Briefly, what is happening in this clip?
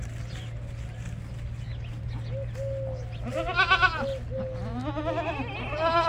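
Desi goats, adults and kids, bleating again and again, several animals calling one after another and sometimes together, over a steady low hum.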